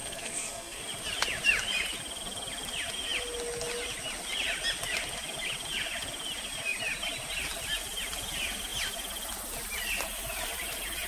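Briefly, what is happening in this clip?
Wild birds chirping in a busy background chorus of many short, falling notes, over a steady high insect drone.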